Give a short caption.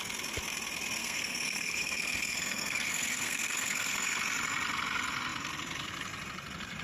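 Live-steam Regner Heisler garden-railway locomotive running.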